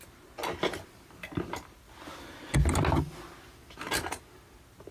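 Hand tools being handled in the pockets of an open tool bag: a few short light clicks and knocks, with a louder clatter about three seconds in.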